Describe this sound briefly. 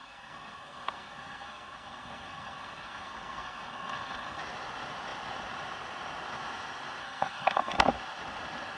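Yamaha Nmax 155 scooter's single-cylinder engine running with wind noise while riding in traffic.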